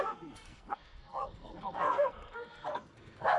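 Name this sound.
dog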